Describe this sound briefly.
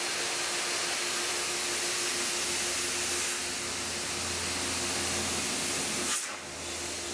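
Two-stage MetroVac electric blower running steadily, air rushing through its hose into the valve of an inflatable culvert plug, with a steady hum under the hiss.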